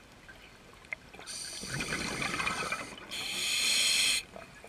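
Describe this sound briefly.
Scuba diver breathing through a regulator underwater: about five slow breaths, each a rush of exhaled bubbles and a short, high hiss from the regulator, with quieter gaps between.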